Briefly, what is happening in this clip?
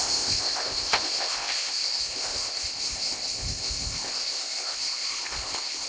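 Calm sea water lapping and washing among shoreline rocks.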